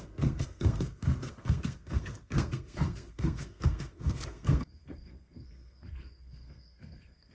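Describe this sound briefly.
Hands kneading and punching a large mass of bread dough on a wooden board.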